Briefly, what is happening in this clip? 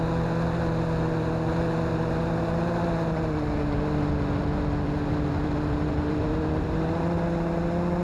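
Blade 350 QX2 quadcopter's electric motors and propellers buzzing in flight, heard from the onboard camera.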